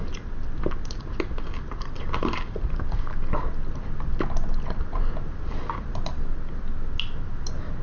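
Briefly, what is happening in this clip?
Irregular faint clicks and small crackling noises close to the microphone.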